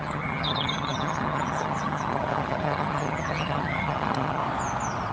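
Birds chirping faintly, short high calls scattered through, over a steady outdoor rumble and hiss.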